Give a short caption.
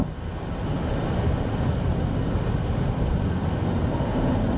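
Steady rushing cockpit noise of an Airbus A320 on approach: airflow over the flight deck and the engines.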